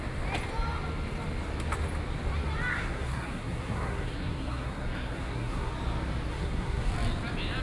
Walking across the different streets, Traffic Sound, Walking towards the Park
Please turn up the volume a little
Binaural recordings, Sony PCM D100 + Soundman OKM II
Taipei City, Taiwan, 28 February 2014